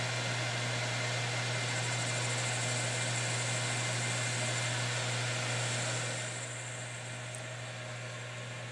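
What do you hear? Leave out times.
Manual lathe switching on and running with a steady motor hum while a radius form tool plunges into a half-inch aluminium bar, cutting with a continuous hiss.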